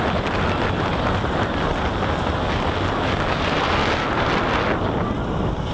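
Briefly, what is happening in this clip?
Steel roller coaster train running at speed along its track, a steady rumbling rush with loud wind buffeting the microphone.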